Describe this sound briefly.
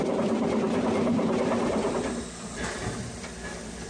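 Narrow-gauge steam locomotive 99 7245 running at speed, heard close beside its running gear: a steady loud rattle and clatter with steam hiss.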